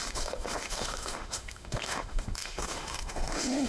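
Close-miked biting and chewing of a crisp fried twisted bread roll with a cream filling: many short, irregular crunches of the crust.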